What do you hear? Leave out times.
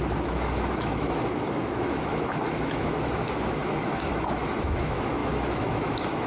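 Pork momo dumplings being chewed close to the microphone.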